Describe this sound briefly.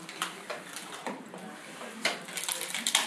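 Doritos bag crinkling and tortilla chips being crushed in a hand, with crumbs falling onto a tabletop.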